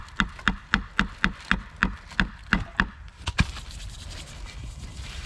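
A knife blade chopping repeatedly into a thin wooden stick laid on a log stump: about a dozen sharp, ringing knocks, roughly three a second, which stop after about three and a half seconds.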